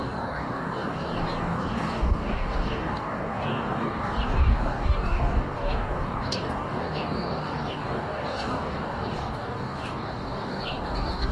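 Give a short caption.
Small songbirds chirping over a steady background hiss.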